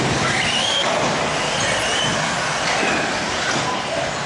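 1/10 scale electric RC off-road buggies racing: high motor whines rising and falling as the cars accelerate and brake, over tyre noise, with a few sharp knocks.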